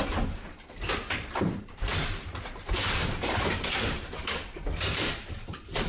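Lath and plaster wall being pried down with a fire maul: wooden lath strips snapping and plaster breaking away and falling, in a series of knocks and crashes throughout.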